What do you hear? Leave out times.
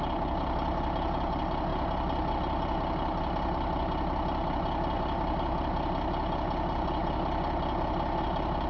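Detroit Diesel Series 60 12.7-litre inline-six turbo diesel engine idling steadily.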